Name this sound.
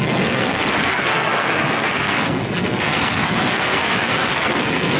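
motorcycle engine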